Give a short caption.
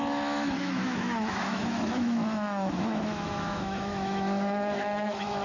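Rally car engines driven hard on a wet circuit, a Subaru Impreza rally car among them, revving up and dropping back again and again through gear changes and lifts for the corners.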